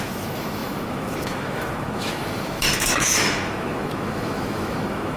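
Brief scraping, rustling handling noise about two and a half seconds in, as the pendulum's clamp and thread are adjusted by hand, with a faint click near the start over quiet room tone.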